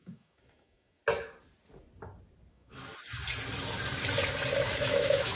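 A sharp knock about a second in, then a kitchen faucet starts running about halfway through, its stream splashing into a glass measuring jug held in the sink.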